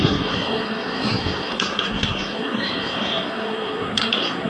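Metal spoon clinking against a glass bowl while chutney is spooned out: a few sharp, light clinks, one near the start, three about one and a half seconds in and a quick cluster near the end, over a steady faint hum.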